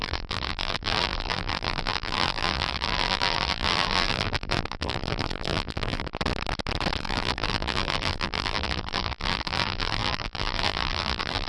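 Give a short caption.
A motorcycle ridden at speed: loud, steady wind rush over the onboard camera's microphone mixed with engine and road noise.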